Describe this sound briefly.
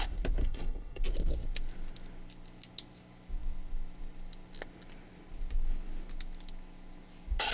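Small Lego pieces being handled and snapped together by hand: light plastic clicks and rattles throughout.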